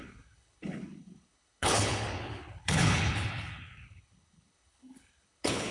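Basketball bouncing on a hardwood gym floor: about five sharp, irregularly spaced thuds, the loudest about three seconds in, each echoing for about a second in the large hall.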